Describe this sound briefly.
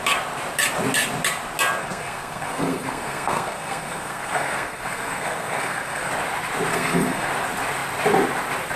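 Metal spatula scraping and clinking against an aluminium wok as bamboo shoots, mushrooms and greens are stir-fried with a little water.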